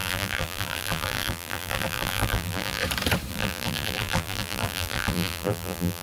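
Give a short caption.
A cat clawing a corrugated cardboard scratcher.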